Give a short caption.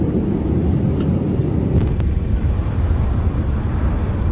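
Jet airliner cabin noise: a steady low rumble of the engines and rushing air heard from inside the cabin on the approach to landing.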